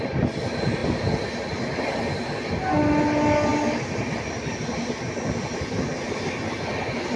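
Passenger train running on the line, a steady rumble and rattle heard from aboard. A train horn sounds once, a single held note lasting about a second, about two and a half seconds in.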